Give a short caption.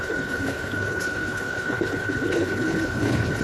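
A flock of domestic pigeons cooing while they feed.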